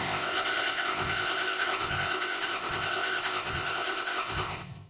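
V8 engine cranked over on its starter with the spark plugs out for a compression test, the starter whining steadily with a low chug a little under once a second, then stopping just before the end. The gauge on this cylinder comes up to about 160 psi, a healthy reading.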